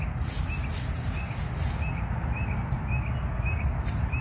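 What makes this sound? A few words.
bird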